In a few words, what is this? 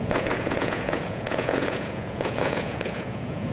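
siren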